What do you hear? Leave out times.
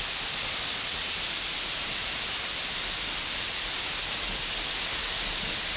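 Shay geared steam locomotives working a train: a steady steam hiss that slowly grows louder.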